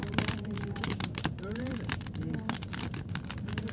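Fire burning in a kiln, crackling with many quick sharp pops, with people talking in the background.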